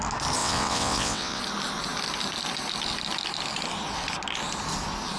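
Aerosol spray paint can spraying in a continuous hiss broken by rapid crackling clicks: the nozzle is spitting, on a can that the painter says is spraying badly.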